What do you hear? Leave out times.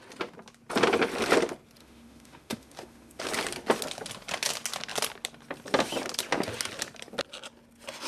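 Rustling and crinkling in irregular bursts.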